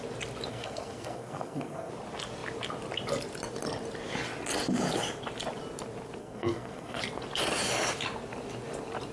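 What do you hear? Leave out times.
Close-up mouth sounds of eating wide Chinese glass noodles.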